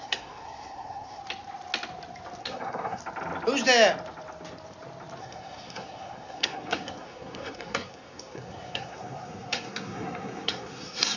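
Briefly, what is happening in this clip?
Horror-film soundtrack.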